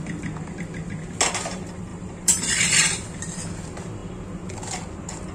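A steel spoon scrapes and clinks against a stainless steel kadai and a mixer-grinder jar as fried onions, garlic and dried chillies are scooped across. The loudest clatter comes about two and a half seconds in.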